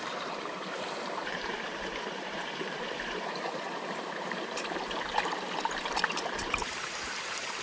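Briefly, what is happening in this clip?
Small rocky stream running over stones: a steady rush and babble of water.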